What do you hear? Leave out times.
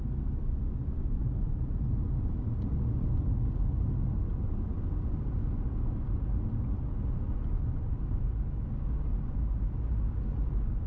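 Steady low road and engine rumble heard from inside a car cruising on a multi-lane road.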